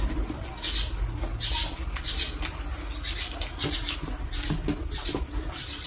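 Close-miked chewing of fried momos by two eaters: crisp, wet mouth sounds and bites repeating roughly every half second to second. A low bump sounds at the very start.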